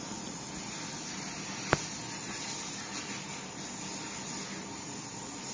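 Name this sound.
hiss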